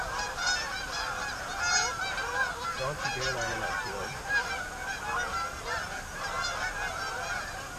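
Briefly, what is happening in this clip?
A large flock of geese honking and calling together, many birds at once in a continuous chatter.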